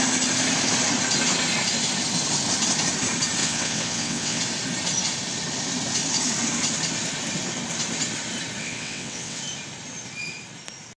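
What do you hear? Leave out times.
Electric-hauled express passenger train passing close at full speed. It is a loud, steady rush of steel wheels on rail with clickety-clack over the rail joints.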